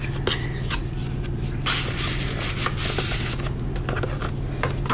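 Soft paper rustling and rubbing as the pages and paper tags of a handmade journal are handled and slid in and out of pockets, a scatter of short faint scrapes over a steady low hum.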